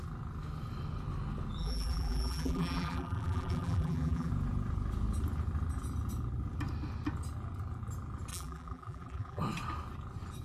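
Scattered metallic clicks and knocks as a CV drive shaft and its joint are handled and fitted under a car, the sharpest a bright knock about two seconds in. A low rumble swells and fades behind them.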